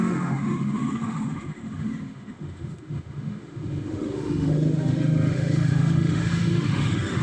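Passing street traffic: a motor vehicle engine hum grows louder about halfway through and holds steady.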